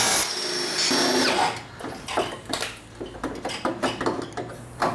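Angle grinder cutting sheet steel, cutting out briefly and then winding down with a falling whine after about a second and a half. After that come irregular light metallic knocks and clinks as the spot-welded panel is worked by hand.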